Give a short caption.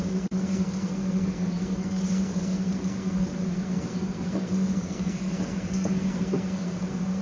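A steady low mechanical hum over constant room noise, with a few faint clicks.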